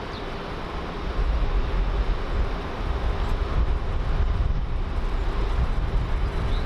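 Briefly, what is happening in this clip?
A jet airliner's engines passing close by with a loud, deep rumble.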